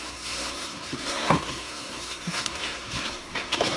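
A spoon stirring dry powdered laundry detergent of soap flakes and Borax in a glass jar: a gritty scraping rustle, with a sharp click about one and a half seconds in and a few more near the end.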